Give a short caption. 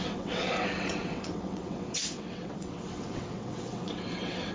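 Hands picking and peeling the plastic wrap seal off a hot sauce bottle's cap: rustling and scratching with a few sharp clicks.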